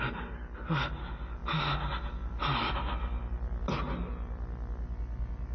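A man gasping and panting hard, about five short pained gasps roughly a second apart, the last one the sharpest; then only a faint low hum.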